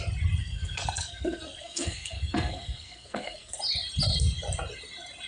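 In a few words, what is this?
pot stirring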